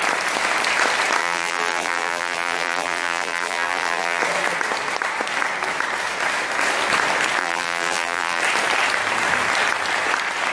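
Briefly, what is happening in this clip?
Audience applauding steadily at a curtain call.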